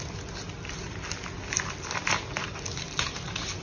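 Plastic padded mailer crinkling and rustling as it is pulled open by hand, with scattered irregular crackles, over a low steady hum.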